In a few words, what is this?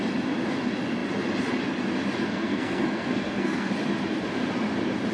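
freight train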